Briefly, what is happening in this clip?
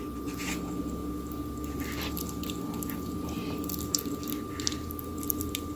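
Spoon working through cooked potato pasta clumps in a slotted colander: scattered soft, sticky squishes and small clicks, over a steady faint hum.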